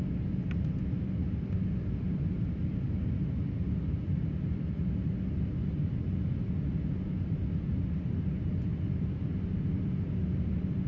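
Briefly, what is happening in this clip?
Steady low cabin drone inside an Airbus A350-900 in flight, the engine and airflow noise heard from a passenger seat, with a steady hum underneath.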